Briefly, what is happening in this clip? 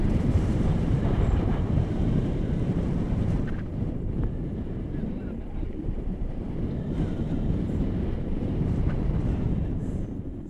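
Airflow buffeting an action camera's microphone in paraglider flight: a loud, gusting low rumble that rises and falls, easing briefly a few times.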